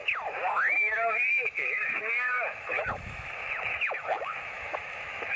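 Yaesu FT-817 receiving single sideband on the 20 m (14 MHz) band while being tuned across it. Whistles sweep up and down in pitch, and off-tune voices come through garbled, all in thin, narrow radio audio.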